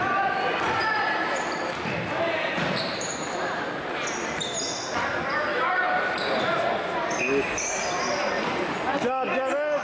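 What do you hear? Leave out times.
Basketball being dribbled on a hardwood gym floor during live play, with indistinct shouting from players and spectators echoing around a large gym. Short high sneaker squeaks are scattered throughout.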